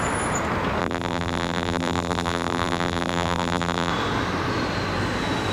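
Diesel engines of a Caterpillar 320C excavator and a Caterpillar 966F wheel loader running steadily under work, heard from a distance, with a faint high whine joining about half a second in.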